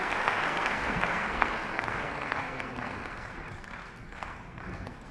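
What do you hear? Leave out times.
Audience applauding.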